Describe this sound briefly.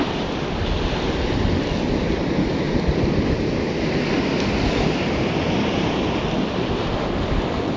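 Ocean surf washing against the shore, with wind blowing across the microphone: a loud, steady rush of noise that swells a little now and then.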